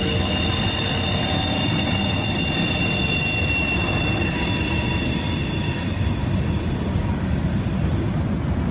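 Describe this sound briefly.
CN freight train passing on a curve.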